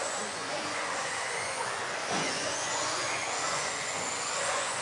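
Several electric off-road RC cars racing: high motor whines rising and falling as they accelerate and brake, over steady tyre and running noise. A short thump comes about two seconds in.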